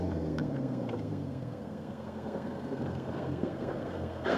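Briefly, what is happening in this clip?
Off-road jeep's engine revving hard in repeated bursts as it climbs a steep dirt track, the pitch rising and falling with each burst.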